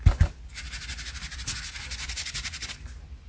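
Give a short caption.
Small ink sponge being dabbed and rubbed over paper and cardstock: a quick run of soft scuffing strokes.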